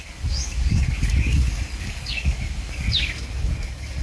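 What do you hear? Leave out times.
Purple sunbird calling: short, sharp, high chirps that slide downward, first a quick run of four.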